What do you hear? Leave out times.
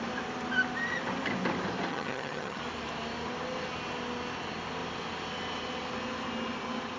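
Diesel engine of a Volvo crawler excavator running steadily as it digs and loads sand into a dump truck, with a few sharp clanks.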